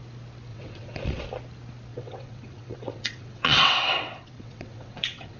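A man sipping a drink through a straw with small slurping noises, then one sudden loud breathy burst from his mouth about three and a half seconds in, which he follows with "excuse me". A low steady hum sits underneath.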